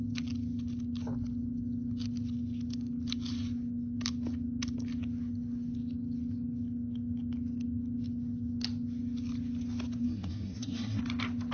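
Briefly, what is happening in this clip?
A steady low hum throughout, under soft scraping and tapping as foam shapes and a glue stick are handled on a cardboard printing plate.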